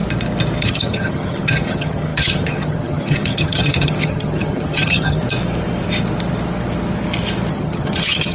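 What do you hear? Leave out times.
Metal knife and fork clinking and scraping against a ceramic dinner plate while cutting and flaking a baked salmon fillet, in scattered short clicks, over a steady low hum.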